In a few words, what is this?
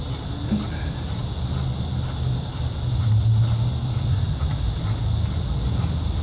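ratchet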